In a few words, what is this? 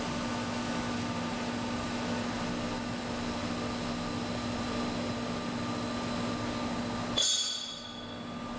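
hammer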